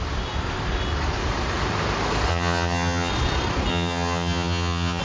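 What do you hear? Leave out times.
Dense city road traffic: a steady low rumble of bus, car, auto-rickshaw and motorcycle engines and tyres.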